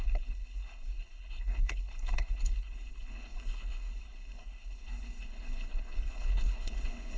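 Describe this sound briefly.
Mountain bike riding fast down a dirt singletrack, heard from a camera mounted on the rider or bike: a steady low rumble of wind and trail vibration on the microphone, tyres on dirt, and a few sharp clicks and rattles from the bike.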